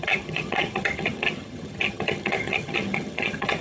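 Knife blade scraping the end of a wire in short, quick strokes, about three a second with a brief pause midway: cleaning the wire so solder will take.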